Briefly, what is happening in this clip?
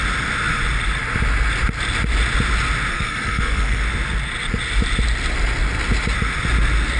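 Steady scraping hiss of edges sliding over packed snow on a downhill run, with wind rumbling on the microphone.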